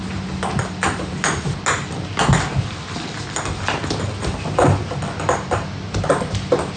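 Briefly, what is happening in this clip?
A small ball batted about by a Norwegian Forest Cat on a wooden floor: many quick, irregular light clicks and taps as it is hit and skitters.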